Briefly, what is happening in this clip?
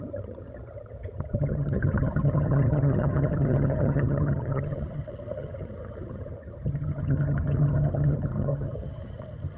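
Scuba diver breathing through a regulator underwater.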